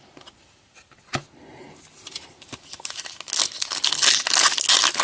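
A few soft clicks, then the foil wrapper of an Upper Deck hockey card pack crinkling and tearing as it is ripped open, getting louder over the last two seconds.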